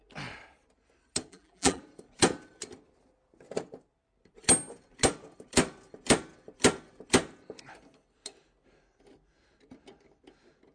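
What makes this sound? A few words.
slide hammer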